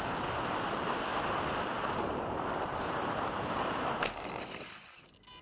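Air rushing over an RC glider's onboard camera, a loud steady wind roar on the microphone with no motor tone. About four seconds in there is a sharp knock, and the rushing then dies away.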